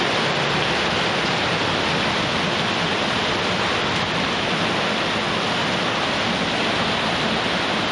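Rain pouring steadily, a dense even hiss.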